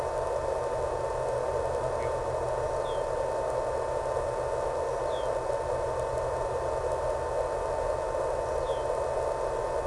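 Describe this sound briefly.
Steady radio static with a constant thin tone: the hiss of an analog 1.3 GHz FPV video receiver's audio channel.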